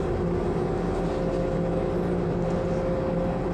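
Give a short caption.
Steady machinery hum holding several steady tones, with a few faint light taps.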